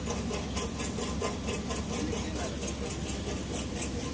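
Motor-driven seed-cleaning machine running steadily, its vibrating sieves shaking safflower seed across the screens: a constant mechanical drone with a fast, even rattle.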